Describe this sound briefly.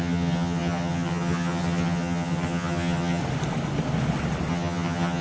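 A 32-foot cabin cruiser's engine running steadily, a constant low hum, with water and wind noise over it.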